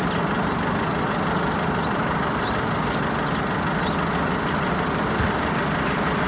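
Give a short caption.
A heavy diesel engine idling, a steady low rumble with an even hum.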